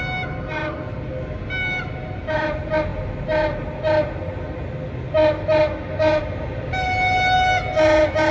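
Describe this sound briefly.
Diesel locomotive horn sounded in a long series of short, chord-like blasts that grow louder as the train approaches.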